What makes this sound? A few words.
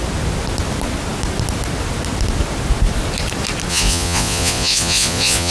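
object handling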